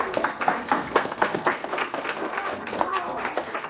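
Audience applauding, a dense run of many hands clapping.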